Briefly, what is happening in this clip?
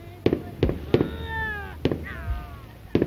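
Fireworks going off: about ten sharp bangs at irregular intervals.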